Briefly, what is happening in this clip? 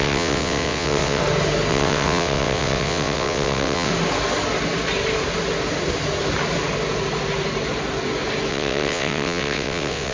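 Hyundai skid steer's diesel engine running steadily under load, its pitch shifting a little as the bucket is tilted forward on the hydraulics.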